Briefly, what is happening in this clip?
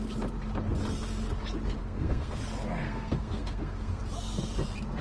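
Boat engine running steadily with a constant low hum, with short rushes of hiss a few times over it.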